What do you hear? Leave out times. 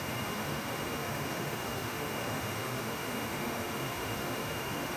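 Steady rush of running shop machinery, even throughout, with a thin constant high whine.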